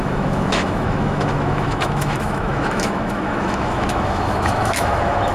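Steady outdoor rumble, like distant traffic, with a few sharp clicks and knocks as a heavy double door is pulled open by its handle and swings shut, the sharpest click about four and a half seconds in.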